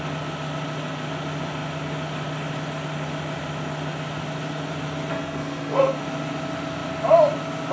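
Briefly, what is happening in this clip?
Steady hum of running machinery holding one unchanging pitch.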